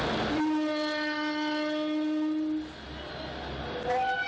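Locomotive air horn sounding as a two-tone horn. One long low note lasts about two seconds, then after a short gap a briefer high note sounds near the end.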